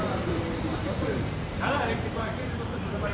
Βασ. Κωνσταντίνου, Ξάνθη, Ελλάδα - Antika Square/ Πλατεία Αντίκα- 13:30
Mild traffic, people passing by, talking.
12 May 2020, 13:30